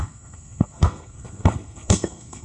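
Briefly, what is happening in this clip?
Basketball dribbled on an asphalt driveway.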